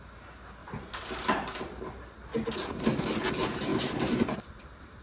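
Ratchet wrench clicking in two spells, a short one about a second in and a longer, louder one of about two seconds, as a 17 mm lower wishbone bolt is backed out.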